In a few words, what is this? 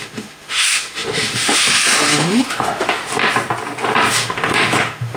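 packaging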